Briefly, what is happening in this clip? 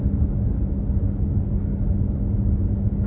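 Steady low rumble of a container ship's machinery while underway.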